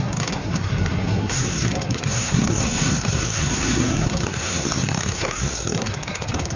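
Fishing reel drag buzzing in long stretches as a hooked sturgeon pulls line off against it, breaking into rapid clicks near the end. Wind on the microphone rumbles underneath.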